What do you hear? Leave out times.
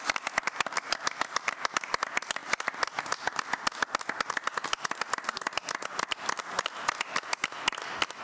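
Audience applauding, many people clapping steadily and densely.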